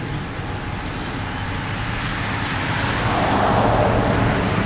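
A passing car's tyre and road noise, swelling to a peak about four seconds in and then fading, over a steady low rumble.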